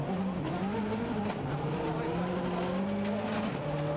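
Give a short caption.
Ford Focus WRC's turbocharged four-cylinder engine heard from inside the cabin, driven hard, with tyre and road noise from the loose stage surface underneath.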